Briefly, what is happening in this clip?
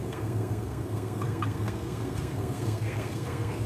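Cast aluminium hub castings and loose aluminium scrap clinking and scraping as they are handled and knocked free of flash with a metal bar, with scattered light metallic clinks. A steady workshop machinery hum runs underneath.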